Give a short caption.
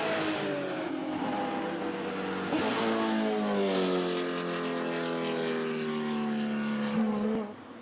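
Sports and race cars driving hard past on a wet road, engines at high revs over the hiss of tyres throwing spray. There are two passes, each with the engine note falling away as the car goes by.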